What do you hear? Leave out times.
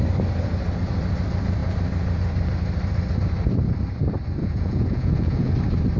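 Small boat's engine running with a steady low drone, under wind buffeting the microphone and the rush of water.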